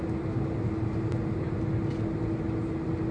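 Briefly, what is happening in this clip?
Jet airliner cabin noise heard from a window seat over the wing while taxiing: a steady engine hum at idle with one constant whine.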